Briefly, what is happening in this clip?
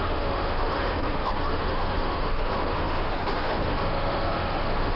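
Heavy snow-removal machine's diesel engine running loudly and steadily under way, heard from inside the operator's cab.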